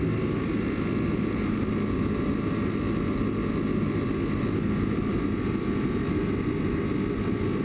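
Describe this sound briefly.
Sport motorcycle at speed on a racetrack, heard from a camera mounted on the bike: the engine runs loud and steady under rushing wind, its pitch shifting up and down with throttle and gear changes.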